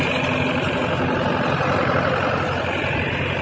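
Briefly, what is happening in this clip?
Diesel farm tractor engine running steadily under load while driving a trailed potato harvester.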